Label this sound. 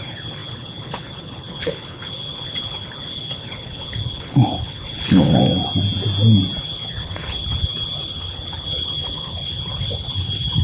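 digging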